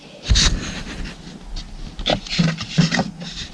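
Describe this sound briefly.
Hands handling a 1:12-scale wooden dollhouse dresser and working its tiny drawers: scattered light wooden clicks, knocks and scrapes.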